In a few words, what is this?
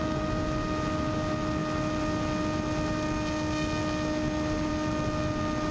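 model aircraft motor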